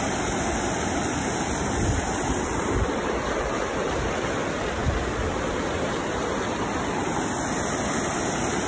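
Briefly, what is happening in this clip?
Park fountain's many water jets spraying and splashing into a wide pool: a loud, steady rush of falling water.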